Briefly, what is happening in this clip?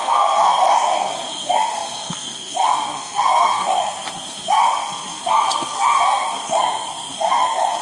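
North Bornean gibbon singing.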